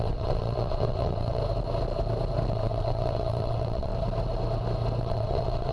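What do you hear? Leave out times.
Phatmoto All-Terrain motorized bicycle's small four-stroke engine running steadily under way.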